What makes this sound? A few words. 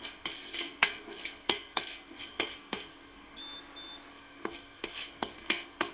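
spoon on pan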